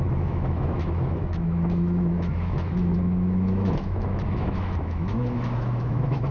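Straight-piped BMW M4 F82's twin-turbo inline-six, heard from inside the cabin while driving. The engine note holds steady, drops about three and a half seconds in, then climbs steadily as it accelerates in the last couple of seconds.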